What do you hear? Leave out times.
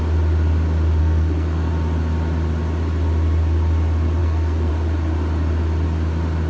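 Toyoda FV1165 CNC vertical machining center running.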